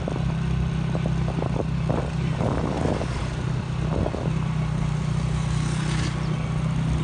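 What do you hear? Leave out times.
Steady engine drone and road noise from a moving vehicle at cruising speed, with a few brief rushing whooshes.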